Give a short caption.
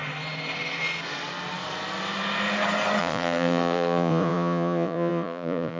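Škoda Fabia Rally2 rally car's turbocharged four-cylinder engine revving hard, its pitch climbing and dropping over and over through gear changes, with the tyres sliding and scrabbling on loose gravel.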